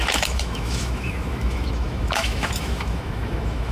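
Staffordshire bull terrier crunching a stick in its jaws: a quick cluster of sharp cracks shortly after the start, then one louder crack a couple of seconds later.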